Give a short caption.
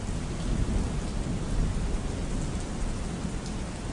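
Steady rain with thunder.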